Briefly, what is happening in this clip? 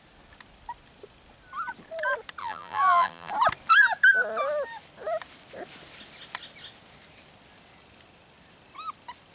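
4½-week-old puppies whining and yelping in high-pitched cries.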